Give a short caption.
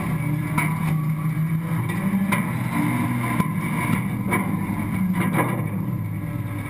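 Scorpion automated side-loader refuse truck's engine and hydraulics running steadily, with several sharp metal knocks.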